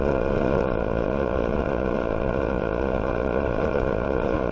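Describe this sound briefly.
Freshly overhauled motorcycle engine running under way, heard on board the moving bike, holding a steady pitch with no revving or gear changes.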